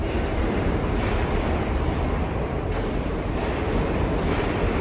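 Subway train running through the station: a loud, steady rumble with a faint high wheel squeal twice.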